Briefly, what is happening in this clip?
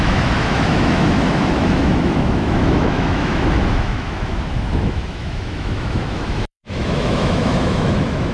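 Ocean surf breaking and washing up the beach, with strong wind buffeting the microphone.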